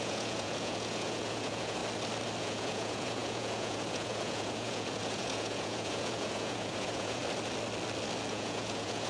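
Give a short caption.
Skyranger microlight's engine and propeller running at steady takeoff power through the takeoff run and climb-out, a loud even drone.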